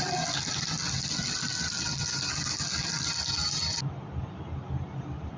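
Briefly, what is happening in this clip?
Thread-wrapped chicken pieces deep-frying in hot oil in a small kadhai on a medium flame: a steady, dense sizzling and crackling.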